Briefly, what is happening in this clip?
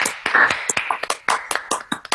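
Applause heard over a video call.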